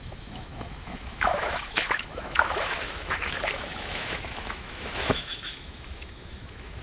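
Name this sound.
footsteps in grass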